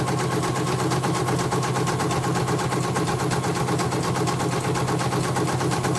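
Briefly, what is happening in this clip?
CNY portable embroidery machine stitching a design, its needle bar clattering in a fast, even rhythm over a steady motor hum. It runs smoothly with no thread breaks.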